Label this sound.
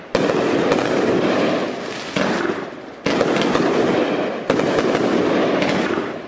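fireworks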